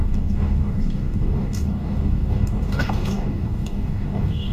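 Rice sliding from a bowl into a pot of warm water, with small splashes and scattered drips.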